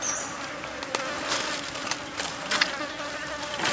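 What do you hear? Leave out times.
A large knife slicing through squid onto a wooden chopping block, with a sharp knock now and then as the blade meets the wood.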